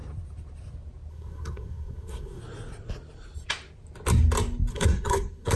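Hunter Silent Breeze ceiling fan running with a faint low hum; about four seconds in comes a quick run of sharp clicks and knocks as a hand goes to the fan's pull chain, and a steady hum sets in at the same moment.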